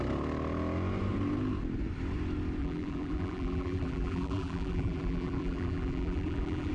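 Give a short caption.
Dual sport motorcycle engine accelerating away on a gravel road.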